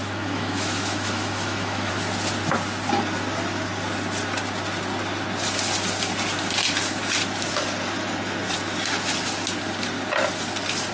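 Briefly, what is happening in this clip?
Scattered clinks and knocks of a knife and an ice cream scoop against a stainless tray, a wooden board and a plastic tub, over a steady low hum.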